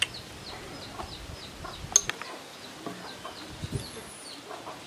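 Domestic chickens clucking, a quick run of sharp clucks followed by short high falling chirps repeated several times a second. There is one loud sharp click about two seconds in.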